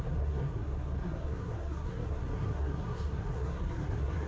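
Utsunomiya Light Line tram running, heard inside the passenger cabin: a steady low rumble with a faint hum above it.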